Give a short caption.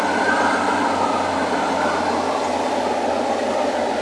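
Heavy diesel engines of a crawler bulldozer and a loaded log truck running steadily under load as the dozer tows the truck up a steep dirt grade.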